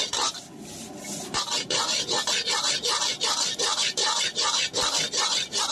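Metal spatula scraping and scooping fried rice around a metal wok in quick rhythmic strokes, about three a second. There is a short lull about half a second in, then the strokes pick up again.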